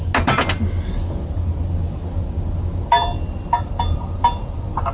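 A sharp knock about half a second in, then from about three seconds in half a dozen short, ringing metallic clinks as a utensil scrapes and taps glaze out of a skillet into a small metal saucepan. A steady low hum runs underneath.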